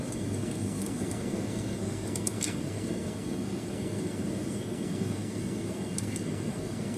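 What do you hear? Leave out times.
Steady cabin roar inside a Boeing 737-900ER on approach to landing, from its CFM56-7B turbofan engines and the air rushing past the fuselage.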